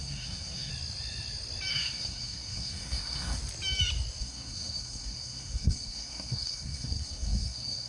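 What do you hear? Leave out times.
Outdoor insect chorus: crickets trilling steadily.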